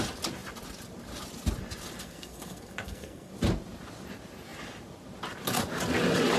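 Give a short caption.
Kitchen handling sounds: scattered light knocks and clicks as plastic-wrapped chicken breast and hands touch a plastic cutting board and the stainless steel sink and tray.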